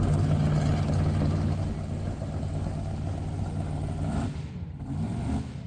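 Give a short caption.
Car engines running at low speed as show vehicles drive past one after another.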